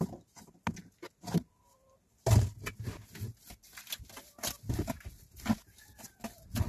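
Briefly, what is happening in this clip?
Irregular clicks, knocks and scrapes of hand work in a van cab: cups and tools set down on the plastic dashboard and wet plaster smoothed into the dash tray with a small blade.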